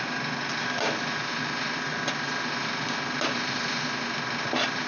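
A metal spoon stirring mushrooms in an enamel pot of boiling brine, knocking against the pot with sharp clinks about a second in, about three and a half seconds in and near the end, over a steady low hiss.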